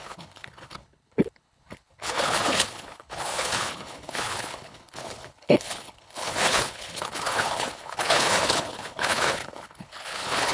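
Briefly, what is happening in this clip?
Dry fallen leaves rustling and crackling as hands dig through the leaf litter to pull up mushrooms.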